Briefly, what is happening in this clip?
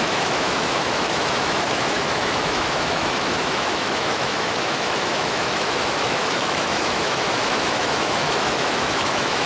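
Steady rain falling, an even hiss that neither swells nor fades, with no single drops or thunder standing out.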